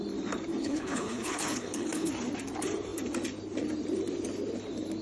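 A flock of French meat pigeons cooing together in a continuous low chorus, with scattered light clicks and rattles on top.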